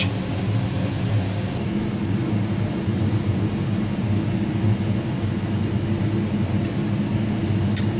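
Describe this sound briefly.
Steel teppanyaki spatula and knife clicking and scraping on a hot steel griddle and slate serving plates, with a sharp metal click now and then.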